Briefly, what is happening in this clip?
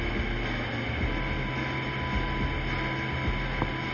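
A steady low drone with faint held tones above it.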